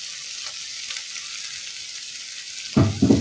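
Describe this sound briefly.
Tofu cubes, shallots and garlic sizzling in oil in a nonstick wok, stirred with a silicone spatula that scrapes and knocks against the pan now and then.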